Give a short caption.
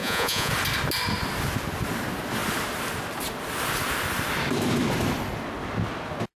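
Scattered sharp metal clicks and knocks from fitting the tension spring on an elevator landing door's frame.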